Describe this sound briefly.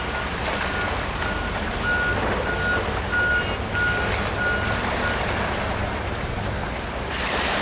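Low, steady engine drone from harbour work boats under wind and surf noise, with wind buffeting the microphone. A series of short high beeps, like a warning beeper, sounds repeatedly through the first two-thirds.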